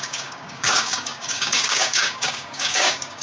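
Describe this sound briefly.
Foil wrapper of a Panini Prizm trading-card pack crinkling and tearing open in the hands: irregular crackles.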